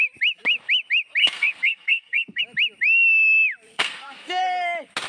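A shrill whistle sounding in a rhythm of about a dozen quick short toots, roughly five a second, then one long held blast. Near the end come a shout and a sharp crack.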